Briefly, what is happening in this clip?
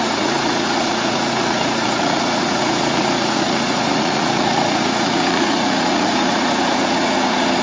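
Portable bandsaw mill's small gasoline engine running at speed while its band blade saws through a log, a loud steady drone with the hiss of the cut.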